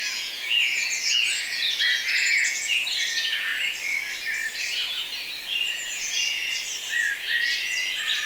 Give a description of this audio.
Early morning birdsong in Cranleigh Surrey. Rode NT2 fig 8 Side and Rode NT1 mid recorded to macbook